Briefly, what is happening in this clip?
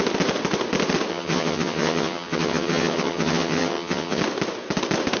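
Masses of firecrackers going off in a dense, unbroken rapid crackle of bangs that never lets up.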